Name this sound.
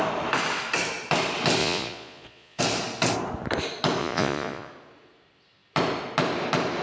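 hammer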